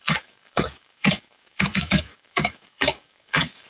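Computer keyboard keys pressed one at a time, about nine keystrokes at an uneven pace of roughly two a second, as a serial number is typed in by hand.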